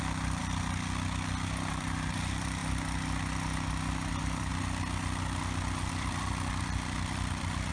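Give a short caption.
Ditch Witch R300 compact loader's engine running steadily under load, with the fast, even shaking of its vibratory plow blade as it pulls fibre cable through the turf.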